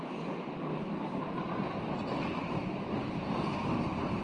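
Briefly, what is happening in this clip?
Ice hockey play heard close up from a camera on the goal net.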